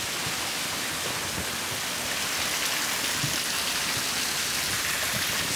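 Falling water from a waterfall splashing down, a steady hiss.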